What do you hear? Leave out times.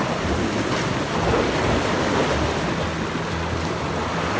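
Sea surf washing in steadily.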